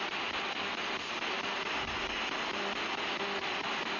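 Ghost-box radio sweeping through stations: loud continuous static, chopped into rapid even steps as it skips from frequency to frequency, with a faint low hum coming and going.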